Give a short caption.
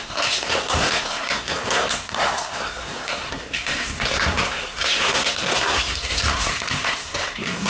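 Shiba Inu puppies scuffling over a bag, the bag rustling as they grab, tug and shake it, in a rapid, irregular run of rustles and scuffles.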